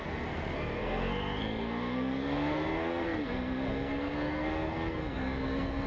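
KTM Duke's single-cylinder engine accelerating under way, its revs climbing, then dropping sharply at an upshift about three seconds in and again at a second upshift about four and a half seconds in, then running steady, over low wind rumble on the microphone.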